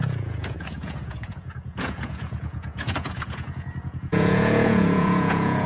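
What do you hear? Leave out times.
Off-road side-by-side engines revving in several short cut clips.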